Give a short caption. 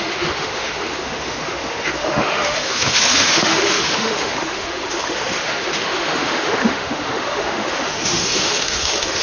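Water splashing and spattering as an Asian elephant sprays water over itself with its trunk while standing in a river, over a steady wash of moving water.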